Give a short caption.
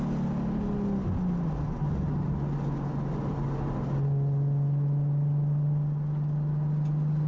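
Nissan 370Z's 3.7-litre V6 running hard on track. The engine pitch climbs and drops several times.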